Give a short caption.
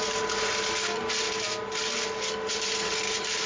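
Aluminium foil crinkling and rustling in quick irregular crackles as it is pressed down around the rim of a bowl, over a steady hum.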